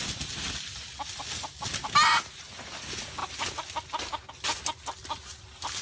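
Red junglefowl (wild chickens) flapping and scrabbling in dry leaf litter, with one loud squawk about two seconds in and a run of short clucks after it. The sound cuts off suddenly near the end.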